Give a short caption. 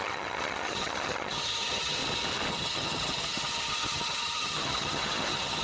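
Steady rush of wind buffeting the microphone during a fast zipline ride.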